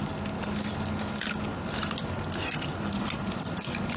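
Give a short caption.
Greyhound chewing and gnawing a raw turkey leg, with irregular sharp cracks and crunches of bone and clinking of the metal tags on his collar.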